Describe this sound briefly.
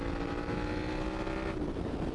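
2022 Suzuki SV650's V-twin engine, through an aftermarket slip-on exhaust, accelerating hard through the gears.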